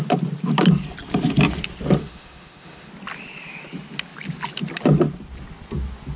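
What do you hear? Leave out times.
Irregular knocks and bumps of gear and body against a plastic fishing kayak while an angler fights a hooked fish on a spinning rod, over a low rumble.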